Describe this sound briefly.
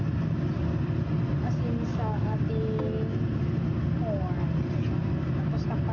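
A steady low drone.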